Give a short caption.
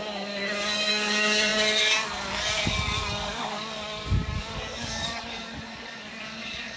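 Air-cooled 100cc two-stroke F100 kart engines passing on the track, their pitch rising and falling as the karts accelerate and brake.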